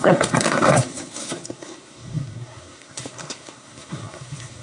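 Close, dense clattering and knocking for about the first second, then scattered lighter knocks and clicks: handling noise of hard objects being moved right by the microphone.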